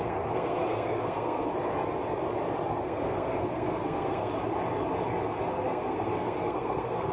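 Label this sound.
propane torch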